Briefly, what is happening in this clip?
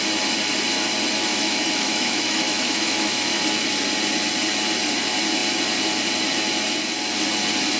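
Thermochef thermo-cooker's motor running steadily on speed one, turning the butterfly stirring bar through the rice, a steady hum with several held tones.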